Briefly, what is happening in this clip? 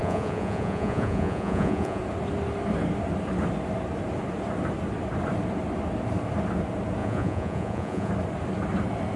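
Tokyo Monorail 2000 series train running, heard from inside the car: a steady rumble from its rubber-tyred running gear on the guideway.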